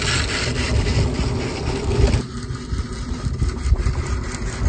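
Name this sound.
wind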